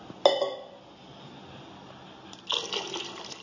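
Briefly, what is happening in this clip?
A steel ladle stirring vegetables and water in a pressure cooker, the liquid sloshing, with the ladle scraping and clinking against the pot in many short irregular strokes.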